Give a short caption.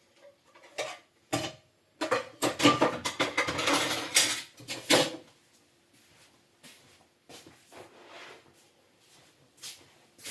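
Scattered knocks and clicks.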